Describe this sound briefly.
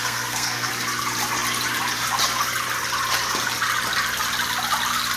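Water sheeting down the silver mirror face of a wall fountain and falling into its river-rock basin: a steady trickling splash, with a low hum underneath.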